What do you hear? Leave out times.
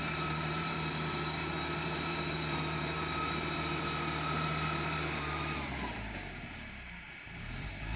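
Farm tractor's diesel engine pulling a disc harrow through dry ground.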